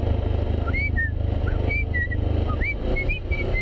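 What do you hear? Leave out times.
Yamaha XTZ 250 Lander's single-cylinder engine running steadily under way on a dirt road.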